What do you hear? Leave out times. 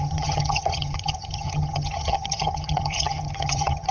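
Lake chop splashing and sloshing against the hull of a small Sabot sailing dinghy, with spray coming over the low deck. Steady wind buffets the microphone underneath.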